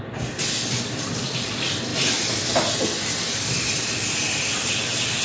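Water running from a kitchen tap, likely over hands being rinsed. It starts about half a second in, grows stronger a second or so later, and eases near the end.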